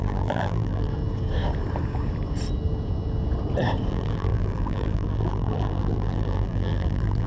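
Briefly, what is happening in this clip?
Choppy water lapping and slapping against a small boat's hull, with wind on the microphone.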